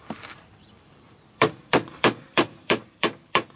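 A hammer striking the metal front-wheel hub and suspension link of a Hero Pleasure scooter. After one light tap there is a run of eight sharp blows, about three a second, starting about halfway in.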